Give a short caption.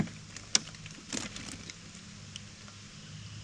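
Freshly caught bream flopping and knocking about inside a cooler on a boat: a few scattered knocks.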